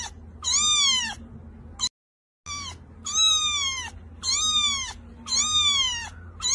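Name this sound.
cat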